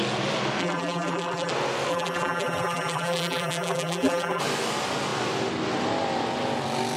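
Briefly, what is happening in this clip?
Dirt-track race car engines running laps together, with cars swelling up and fading away as they pass close by several times.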